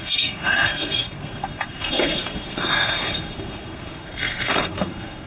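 Handling noise: about five light clinks and knocks spread out, with faint rustling between.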